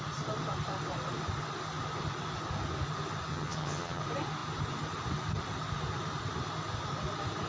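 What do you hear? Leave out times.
Steady low hum and hiss of background noise.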